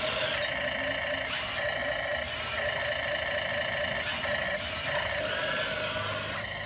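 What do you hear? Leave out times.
Remote-control die-cast toy excavator running.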